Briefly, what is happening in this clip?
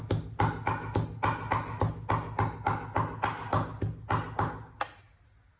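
Cleaver chopping raw pork on a wooden cutting board.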